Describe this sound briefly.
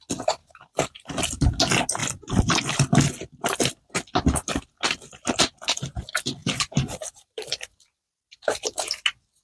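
Clear glitter slime with small beads in it being squeezed, stretched and folded by hand, making irregular sticky pops, clicks and squelches.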